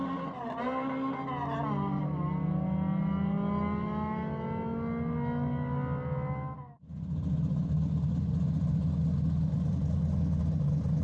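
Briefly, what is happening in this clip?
Drag race cars' engines revving and accelerating hard.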